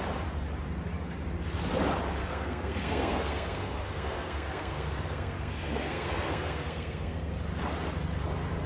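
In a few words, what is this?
sea waves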